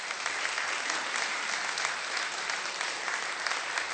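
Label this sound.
audience applause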